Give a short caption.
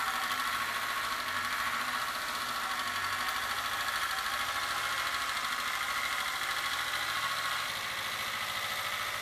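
Satoh Beaver S370 compact tractor's engine running steadily as it pushes snow with its front plow blade, the low note rising and falling slightly as it works.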